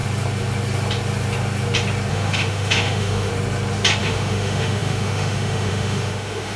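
Hands working a large clay pot on a potter's wheel head: a few short scrapes and taps on the clay, the loudest about three and four seconds in, over a steady low hum that stops near the end.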